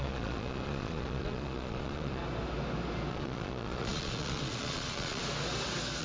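Shonan Monorail 5000 series car standing still with a steady low hum from its equipment; about three and a half seconds in, a loud steady hiss begins.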